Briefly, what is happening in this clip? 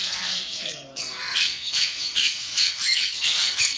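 Many birds in a bird shop chirping and squawking together, among them parrots such as conures, forming a dense, unbroken chatter of short shrill calls.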